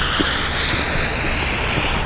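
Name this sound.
fuse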